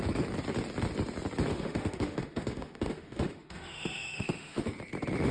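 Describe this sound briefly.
Fireworks going off in a dense, rapid barrage of cracks and bangs.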